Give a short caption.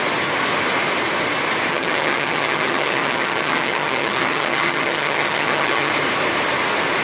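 Steady heavy rain, a dense even hiss.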